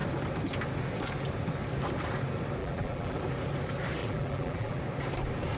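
Inside a parked car, the engine runs with a steady low hum while passengers shift and rustle getting out. A sharp knock comes about five seconds in, then a heavy thump, the loudest sound, as a car door shuts.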